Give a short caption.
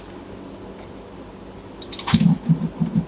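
A hand roller working foil-faced butyl sound-deadening mat onto a car's floor pan.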